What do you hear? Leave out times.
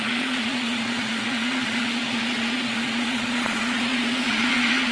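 Hot air rework station blowing on a PS5's HDMI port to melt its solder for removal.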